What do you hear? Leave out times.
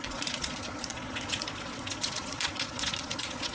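Frozen gyoza frying in a nonstick skillet: a steady sizzle with frequent small crackles and pops as the last of the water cooks off and the bottoms brown.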